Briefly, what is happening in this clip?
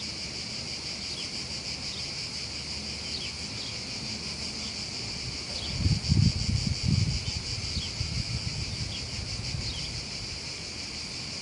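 Cicadas singing in a steady high-pitched chorus.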